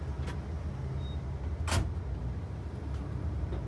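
Mercedes-Benz OH 1526 bus on the move, heard from inside the cabin: a steady low engine and road rumble, with a sharp knock about two seconds in and a fainter click near the start.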